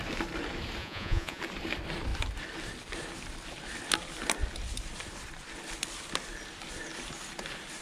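Mountain bike rolling slowly over a rough grassy dirt track: tyre noise on the ground with scattered irregular clicks and rattles from the bike.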